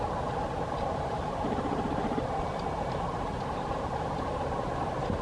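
Model train rolling along the layout track: a steady running noise of its wheels on the rails and the locomotive's motor, with a few light clicks.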